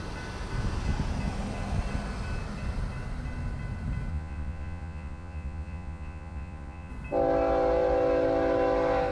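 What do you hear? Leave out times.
A BNSF GE freight locomotive's Nathan K5HL five-chime horn sounds the grade-crossing signal, two long blasts, one short and a final long one, over the low rumble of the approaching train. Before the horn, a crossing bell rings faintly.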